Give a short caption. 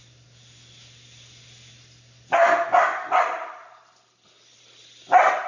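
A young Aussiedoodle barking in play while chasing a toy RC car.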